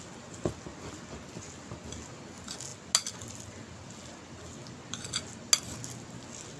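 A spoon stirring a thick oat-and-egg batter in a ceramic bowl, with soft scraping and a few sharp clinks of the spoon against the bowl. The loudest clinks come about three seconds in and again near the end.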